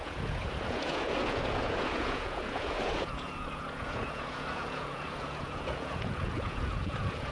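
Sea washing against the rocks, with some wind on the microphone. A swell of surf around one and a half seconds in cuts off suddenly, leaving a quieter, steady wash.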